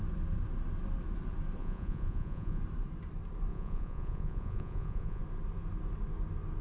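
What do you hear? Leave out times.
Steady low rumble of the ferry's engines and hull vibration heard inside the ship.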